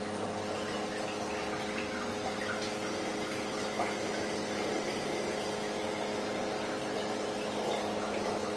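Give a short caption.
Reef aquarium's water circulation: a steady rush and trickle of moving water with small splashes, over a constant electrical hum from the tank's pumps.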